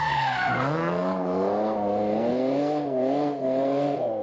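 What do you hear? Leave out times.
Rally2-class rally cars with turbocharged four-cylinder engines running hard past the camera, one after another. The engine note climbs and drops sharply through gear changes and lifts. There is loose-surface tyre noise and gravel spray as they slide through.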